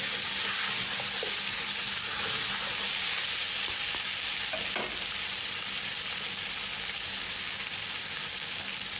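Chicken pieces sizzling in a pot as they are stirred with a wooden spoon, with a steady hiss throughout. One sharp knock comes about halfway through.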